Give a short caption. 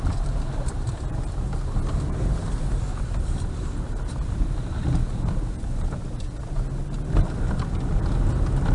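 Car being driven over a rough snowy dirt track, heard from inside the cabin: a steady low engine and road rumble, with occasional knocks from the bumpy ground.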